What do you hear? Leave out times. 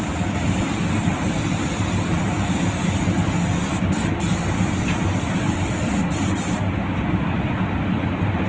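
Steady hiss of compressed air from a gravity-feed spray gun laying the first heavy coat of grey metallic car paint, over a steady low rumble.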